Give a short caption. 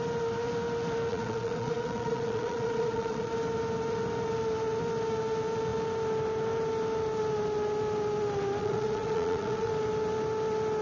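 Drone's electric motors and propellers running steadily close to the onboard camera in flight: one strong, even hum with overtones.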